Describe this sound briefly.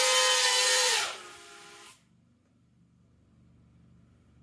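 Small coaxial-rotor copter's motors and stacked rotors whining steadily in flight: a loud, dense, high whine of many tones.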